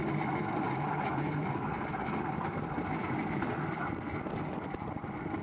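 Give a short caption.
ABC Rides tube coaster train rolling along its tubular steel track.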